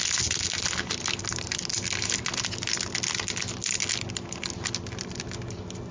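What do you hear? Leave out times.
Foil Adrenalyn XL trading-card pack crinkling and crackling in the hands as it is pulled and torn at, the wrapper resisting being opened.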